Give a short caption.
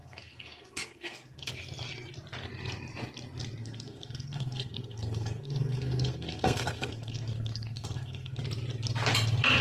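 Thick sugar syrup bubbling and popping in a nonstick pan, many small pops over a low steady hum. The syrup has boiled down to the thick stage.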